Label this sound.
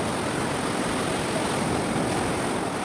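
ocean waves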